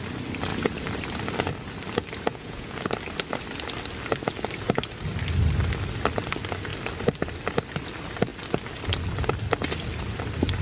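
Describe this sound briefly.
Steady rain falling through the forest.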